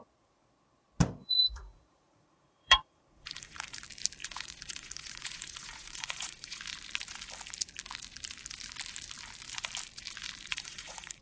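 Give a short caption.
Close-miked sounds of makeup being worked with tools: three long stretches of crackly, scratchy noise, with a few sharp single clicks in the pauses between them.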